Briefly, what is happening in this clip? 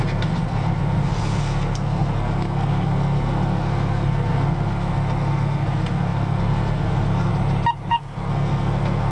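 Fire engine's diesel engine droning steadily, heard from inside the cab.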